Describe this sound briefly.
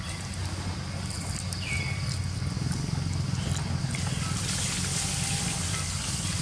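Outdoor background noise.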